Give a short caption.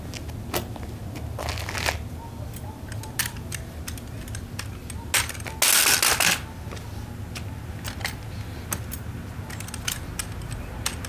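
Drill rifle being spun and caught by hand, with light knocks and clicks of hands striking the rifle throughout.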